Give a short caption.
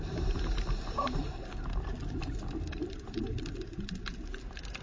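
Underwater ambience picked up by a camera on the seabed.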